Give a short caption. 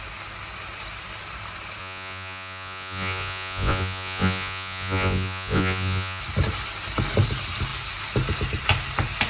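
Chicken pieces with onion and turmeric sizzling in hot oil in a frying pan, being sautéed until the chicken turns white on both sides. A utensil stirs and knocks against the pan now and then.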